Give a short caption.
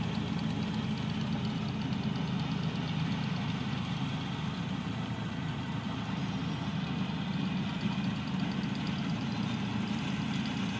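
ISEKI rice combine harvester's diesel engine running steadily as the machine works through the paddy, with the steady hum of its machinery.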